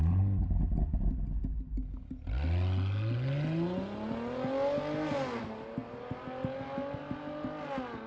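Porsche Cayenne 3.0T's turbocharged V6 through an Xcentric aftermarket exhaust. After a loud rushing noise that cuts off suddenly, the engine gives a short rev and runs at idle. Then the SUV pulls away at full acceleration: the exhaust note climbs steadily, drops at an upshift near the middle, climbs again and drops at a second shift near the end, fading as the car drives off.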